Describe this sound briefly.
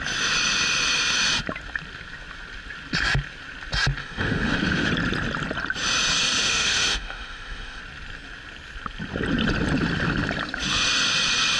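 Scuba diver breathing underwater through a regulator.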